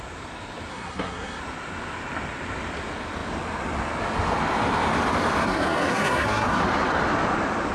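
An unseen vehicle passing by: a broad rushing noise that builds over several seconds, peaks about three-quarters of the way in, then begins to fade.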